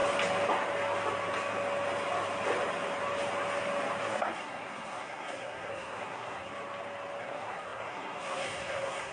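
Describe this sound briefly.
Fire truck engine running to pump water to the hoses.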